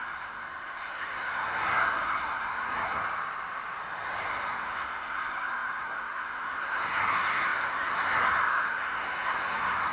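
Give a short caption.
Fast, heavy traffic on a multi-lane highway: cars passing one after another.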